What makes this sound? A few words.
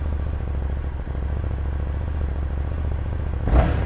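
motorcycle engine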